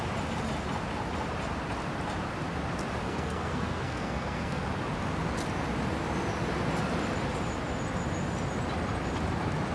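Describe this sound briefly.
Steady city road-traffic noise.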